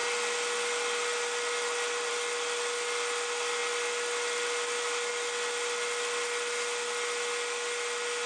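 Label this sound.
power tool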